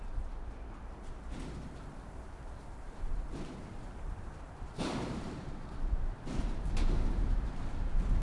Lithuania, Utena, wind and metallic billboard
windshears on a big metallic billboard